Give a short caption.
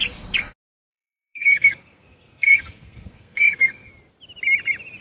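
Bird calls and songs from several different birds, heard in short separate recordings one after another with brief silent gaps between them.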